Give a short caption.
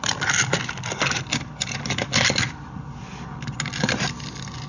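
Hard plastic toy-playset pieces clicking, knocking and clattering as they are handled and fitted together.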